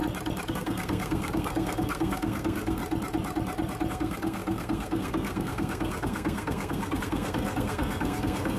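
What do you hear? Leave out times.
Lister CS 6 hp single-cylinder stationary diesel engine running steadily, an even, rapid beat of firing strokes that holds the same pace throughout.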